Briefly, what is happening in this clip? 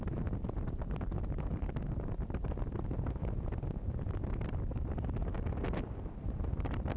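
Airflow buffeting the camera's microphone during paragliding flight: a loud, steady rush of wind, heaviest in the low end, with constant crackle.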